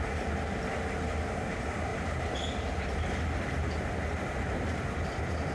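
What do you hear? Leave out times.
Osaka Metro New Tram 200-series rubber-tyred automated people mover running steadily, heard from inside the car: a continuous low rumble from its wheels on the guideway.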